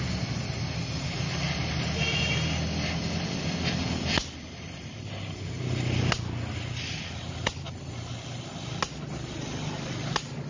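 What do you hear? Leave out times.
Road traffic rumbling steadily.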